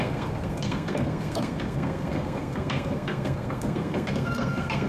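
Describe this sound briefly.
Irregular light clicks and knocks from handling at a roller printing press, over a steady low hum.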